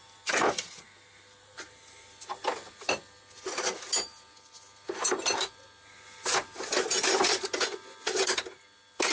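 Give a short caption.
Metal hand tools clanking and scraping against each other as a tray of old tools is rummaged through and a hammer head is lifted out.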